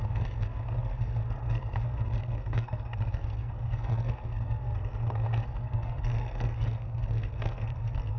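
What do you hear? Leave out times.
Steady low rumble of wind and road vibration picked up by a handlebar-mounted GoPro Hero 4 on a moving bicycle, with frequent small clicks and rattles as it rolls over brick pavement.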